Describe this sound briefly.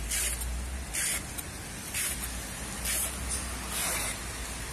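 Steady hiss of heavy rain on a city street, with road traffic passing.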